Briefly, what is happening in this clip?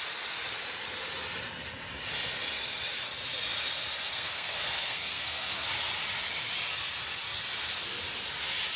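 AD60-class Beyer-Garratt 6029 steam locomotive: a steady hiss of steam escaping from its open cylinder drain cocks.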